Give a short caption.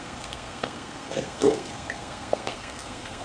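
Toddlers eating at plastic high-chair trays: a few scattered small clicks and taps.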